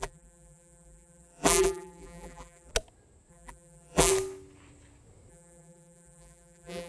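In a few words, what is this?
air rifle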